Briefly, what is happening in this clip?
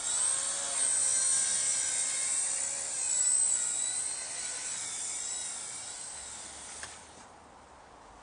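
Blade mCP X micro RC helicopter flying, its electric motor and rotor giving a high-pitched whine whose pitch rises and falls with the throttle.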